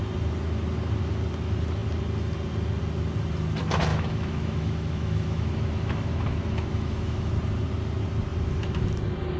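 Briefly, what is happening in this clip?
Cat 304 mini excavator's diesel engine running steadily at idle.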